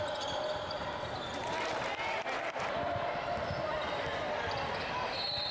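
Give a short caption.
Live game sound from a basketball game on a hardwood gym floor: a ball bouncing, shoes squeaking in short chirps, and indistinct players' voices.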